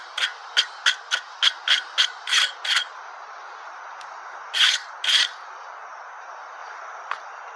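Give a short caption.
Blacksmith's hand hammer striking square bar stock held in tongs on an anvil, each blow ringing.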